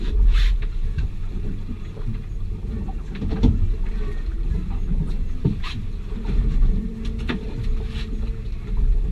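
Steady low rumble of a fishing boat at sea, its motor and water against the hull, with a few sharp knocks about 0.5, 3.5, 5.5 and 7.5 seconds in.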